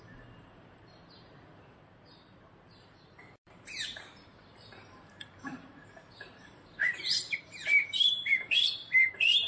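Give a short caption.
Rose-ringed parakeet calling.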